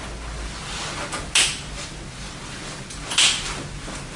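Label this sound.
finger snap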